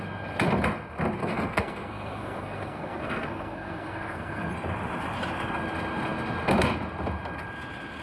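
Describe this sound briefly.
Scania refuse truck running while its rear bin lifter tips a wheelie bin into the hopper, with a steady high whine.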